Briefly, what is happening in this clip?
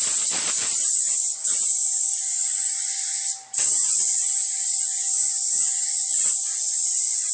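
Paint spray gun hissing as it lays epoxy primer over bare metal.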